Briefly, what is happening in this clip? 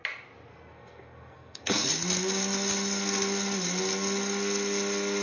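Sumeet mixer grinder running with its steel dry jar, grinding dry-roasted whole spices to powder. After a click.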